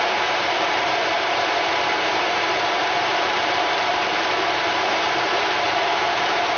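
Metal lathe running under power with a steady whirr of its motor and gears while a tool takes a facing cut, throwing off curled chips.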